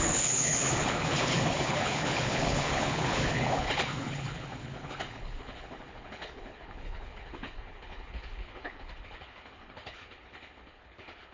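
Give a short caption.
JR Shikoku 2000-series tilting diesel express train passing at high speed: diesel engines running under power, wheels clicking over rail joints, and a brief high wheel squeal.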